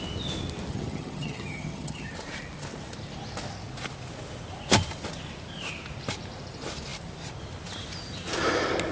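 Footsteps and shuffling on leaf-litter forest floor while a log is carried, with one sharp wooden knock a little past halfway as the log is set down. Birds chirp in the background, and there is a burst of rustling near the end.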